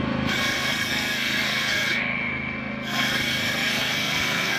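Engine-driven, belt-driven circular saw ripping a wooden plank: the engine runs steadily underneath while the hiss of the blade cutting wood starts about half a second in, drops out briefly around two seconds in, then resumes. The blade is running off-centre on its shaft and wobbles.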